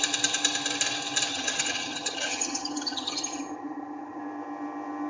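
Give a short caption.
Biltema BD5512 bench drill running at about 600 RPM with a steady motor hum.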